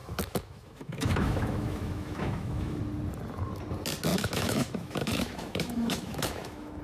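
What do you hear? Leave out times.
Irregular clicks, knocks and clatter of tools and parts being handled during car maintenance.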